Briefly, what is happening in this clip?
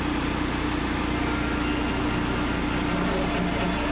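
Woodland Mills HM122 portable bandsaw mill running, its band blade cutting along the top of a cant in a skimming pass.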